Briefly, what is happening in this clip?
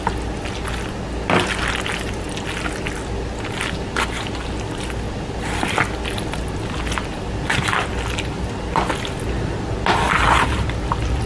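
Wet, squishy stirring of macaroni and cheese with a plastic spoon in a foil pan, with scattered sharp clicks and scrapes of the spoon against the foil.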